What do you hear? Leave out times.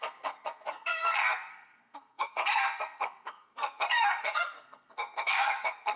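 Chickens clucking in repeated bursts of rapid pulses.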